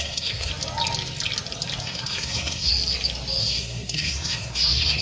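Swiftlet calls: rapid chittering chirps and clicks, with longer buzzy trills about two and a half and four and a half seconds in, from a swiftlet-house call recording playing from rooftop tweeters while live swiftlets circle the building. A low rumble runs underneath.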